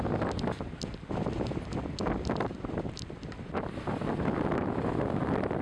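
Strong storm wind gusting and buffeting the microphone, with rough harbour water churning beneath it.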